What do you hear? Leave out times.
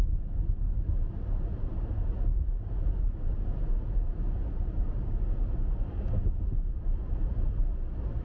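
Steady low rumble of a car driving at highway speed, heard inside the cabin: tyre and road noise on a slushy, snow-covered highway mixed with engine drone.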